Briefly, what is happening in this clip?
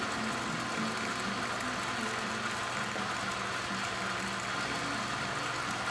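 South Bend 9-inch metal lathe running steadily on its 1/3 hp electric motor, with the whir and chatter of its belt and gear drive.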